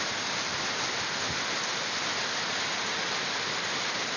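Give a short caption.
Heavy thunderstorm rain pouring steadily, with a few sharp ticks of drops striking close by.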